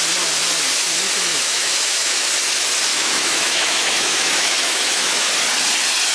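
Pressure washer spraying a high-pressure jet of water from a wand with a yellow-tip nozzle onto brick pavers: a loud, steady hiss of spray on the stone.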